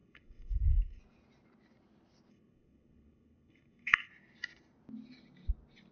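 Hands handling and opening a small cardboard packaging sleeve: a dull bump about half a second in, then sharp, crisp paper-and-cardboard scraping and clicks around the middle as the sleeve is opened, with lighter rustles and a soft tap near the end.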